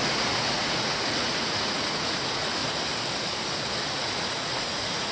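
Steady rushing water noise, picked up by a camera held right at the surface of a swimming pool.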